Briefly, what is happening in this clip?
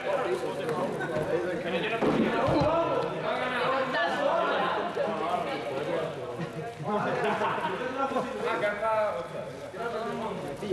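Several people talking at once in an indoor sports hall, a mix of overlapping voices with no single clear speaker.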